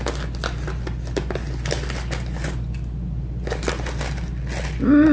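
Plastic wrapper of a share-size bag of Skittles crinkling and tearing as it is pulled open by hand, a scatter of small crackles. Near the end a voice calls out one drawn-out, falling sound.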